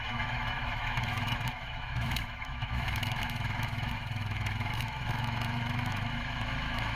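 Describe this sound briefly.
Coleman CT200U mini bike's 196cc single-cylinder four-stroke engine running steadily during a ride.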